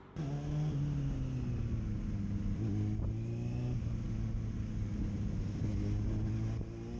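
Motorcycle engine running under way, heard from the rider's helmet camera, its note easing off and picking up again a few times with the throttle. It comes in suddenly about half a second in.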